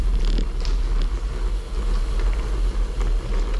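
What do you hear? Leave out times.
Road bike riding a rough, unsurfaced track of potholes, puddles, gravel and mud: a steady low rumble of tyres and bike vibration, with a few sharp knocks from bumps.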